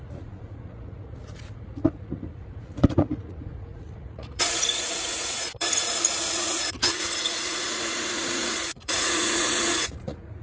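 Cordless drill running a pocket-hole bit through a pocket-hole jig's guide hole into a board. It runs in four spells with brief pauses between them, starting about four and a half seconds in, after two knocks.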